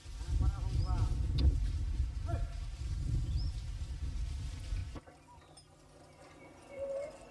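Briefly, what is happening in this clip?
Outdoor field ambience.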